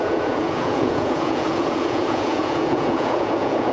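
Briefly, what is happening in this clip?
Vintage Kotoden 1000 and 5000 series electric train running along the line, heard from inside the cab.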